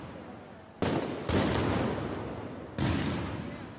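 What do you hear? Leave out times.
Fireworks exploding: separate sharp bangs, each trailing off.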